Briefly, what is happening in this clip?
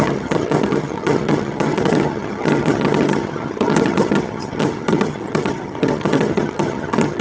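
Aerial fireworks display: a dense, unbroken barrage of shell bursts and crackling.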